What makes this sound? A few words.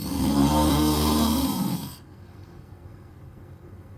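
snoring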